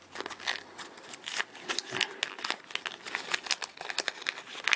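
A small folded paper instruction leaflet from a Kinder Surprise egg being unfolded by hand, crinkling with many quick, irregular crackles.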